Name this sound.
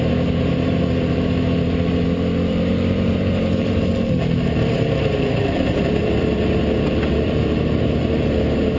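race car engine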